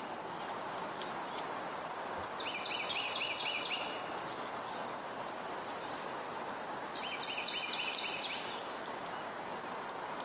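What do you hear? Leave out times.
Steady high-pitched drone of insects such as crickets.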